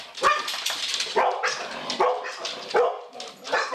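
Pit bulls barking in a rapid, uneven string, about seven barks. This is guard-dog alarm barking at a strange, human-like figure.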